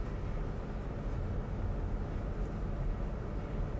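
Inside the cabin of a Mazda6 with the 2.2-litre SKYACTIV-D turbodiesel under gentle acceleration: a steady, quiet low hum from engine and road, with little diesel sound.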